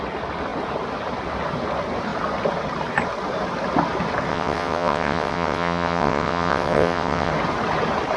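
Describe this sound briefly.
Shallow rocky forest stream rushing and gurgling over stones in a steady watery hiss, growing gradually a little louder.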